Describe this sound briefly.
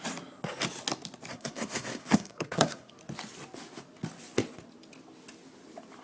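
A cardboard motherboard box being worked open by hand: irregular scraping, tearing and rustling of cardboard flaps and packing, with many sharp clicks.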